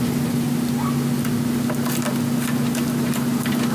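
A faint, steady low electrical hum with scattered light ticks as low-voltage wires are twisted together by hand in an AC condenser's control panel.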